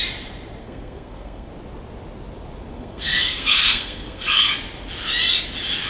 Soundscapes > Nature
A heron in the Foix River Park, Baix Penedès, Catalonia, Spain. Recorded with a ZOOM H2n recorder.